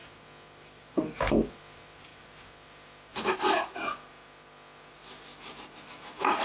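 Kitchen knife slicing through a persimmon on a wooden cutting board: a few separate short cutting strokes, each ending with the blade tapping the board, the sharpest about six and a half seconds in. A dull thump comes about one and a half seconds in.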